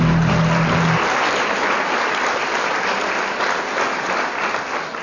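Audience applause, fading steadily away. A low held tone underneath stops about a second in.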